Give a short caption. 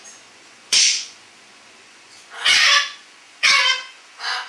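African grey parrot calling: a run of about five short, sharp, hissy squawks with pauses between them.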